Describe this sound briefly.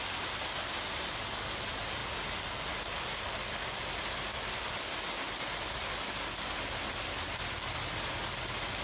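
Ground-level plaza fountain: a ring of vertical water jets splashing steadily onto wet paving.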